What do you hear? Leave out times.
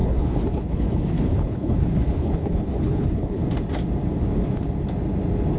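Steady low rumble of an Airbus A320-214's CFM56-5B engines and airflow heard inside the passenger cabin during descent.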